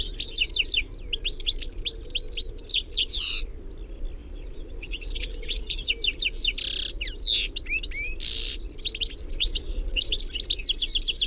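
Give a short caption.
European goldfinch singing.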